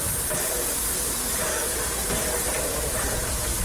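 Steady hiss of steam escaping around the cylinders of a Harz narrow-gauge 2-10-2T steam locomotive, 99 7247-2.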